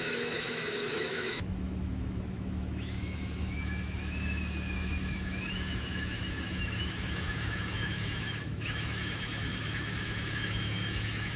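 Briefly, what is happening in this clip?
Grizzly G0561 metal-cutting bandsaw running steadily as it cuts through steel tube.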